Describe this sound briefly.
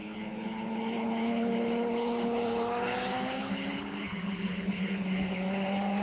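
Racing motorcycle engines at high revs, the pitch climbing and falling as the bikes accelerate. The sound is made of several clips, cut abruptly one after another.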